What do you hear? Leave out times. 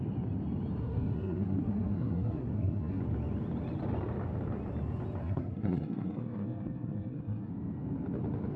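Distant fireworks display: a continuous rumble of overlapping bursts.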